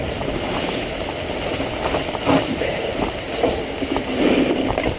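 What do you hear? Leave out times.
Mountain bike riding down a rough forest trail: tyres rolling over dry leaves and stones, with scattered knocks and rattles from the bike.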